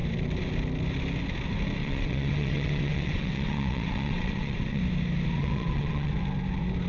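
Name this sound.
car engine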